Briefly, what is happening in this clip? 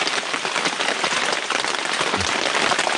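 Steady rain falling, with many small drop impacts ticking on a surface.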